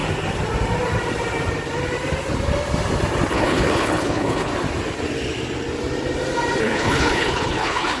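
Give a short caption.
Tow truck stuck in deep snow, its engine revving up and down as its wheels spin, with a whine that rises and falls in pitch.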